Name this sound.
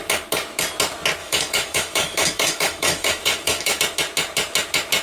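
gasket scraper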